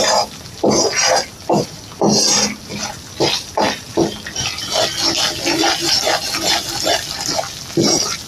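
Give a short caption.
Metal spoon stirring and scraping flour roasting in ghee around a metal kadhai, in faint, irregular scrapes and knocks against the pan.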